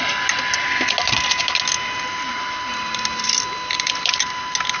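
Light metallic clicks, taps and clinks of hand tools on a pillar drill's pulley housing and pulleys, as the pulleys are loosened and lifted off their spindles. The clicks come scattered and irregular, in small clusters.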